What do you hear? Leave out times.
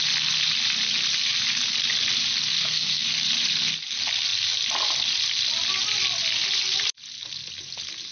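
Breaded shrimp deep-frying in hot oil in a wok: a loud, steady sizzle with a low hum under it, as the shrimp turn crisp and golden brown.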